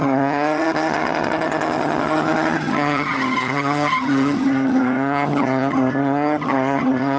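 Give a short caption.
Car engines revved hard while drifting, the revs climbing and dropping again and again with the throttle. Tyres squeal and skid underneath.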